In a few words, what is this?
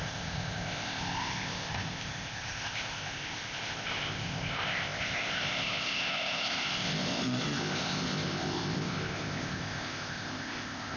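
vehicle engine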